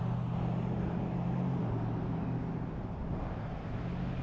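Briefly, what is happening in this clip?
Road traffic passing on a multi-lane street: cars driving by.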